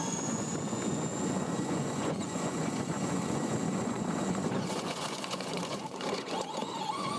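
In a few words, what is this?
RC car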